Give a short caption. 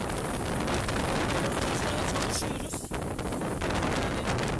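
Wind blowing across the phone's microphone.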